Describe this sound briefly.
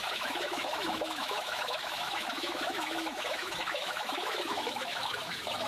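Water running steadily and splashing into a plastic basin.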